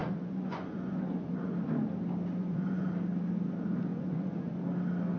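Large hydraulic demolition excavator's diesel engine running steadily as it tears at building wreckage, with two sharp clanks of debris within the first second.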